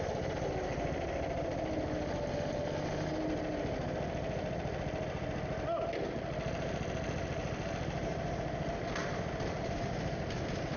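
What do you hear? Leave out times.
Go-kart's small engine running hard on track, its note rising and falling as the kart speeds up and slows for corners.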